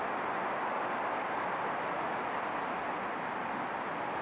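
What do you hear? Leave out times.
Ilyushin Il-62M airliner taxiing, its four Soloviev D-30KU turbofans running with a steady jet noise.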